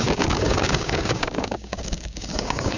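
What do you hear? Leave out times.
A deflated foil helium balloon crinkling and crackling loudly, right at the microphone, as it is handled and squeezed against the mouth.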